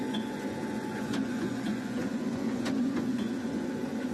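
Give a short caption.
Freshly overhauled Baader 187 fish filleting machine running while filleting fish.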